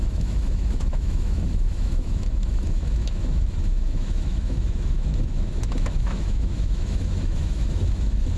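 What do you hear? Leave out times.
Heavy rain drumming on a moving Honda Brio hatchback, heard from inside the cabin, over a low rumble of road and engine noise.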